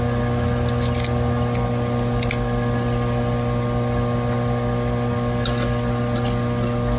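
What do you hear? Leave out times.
Brass hose barb fittings being handled and screwed onto a glassblowing burner's gas inlets: scattered small metallic clicks and taps.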